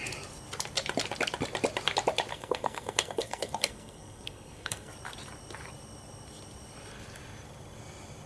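A small plastic bottle of Kindyglitz Crystallina glitter paint being shaken, giving quick rattling clicks about nine times a second for roughly three seconds, followed by a few single taps.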